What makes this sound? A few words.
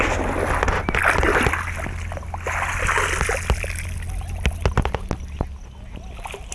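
water sloshing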